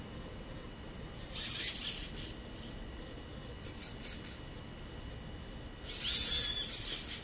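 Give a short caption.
Hobby servo motors in a metal humanoid robot's arms whining as the arms move to new positions.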